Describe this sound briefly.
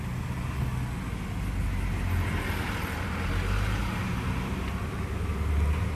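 Steady road and engine noise inside a moving vehicle's cabin.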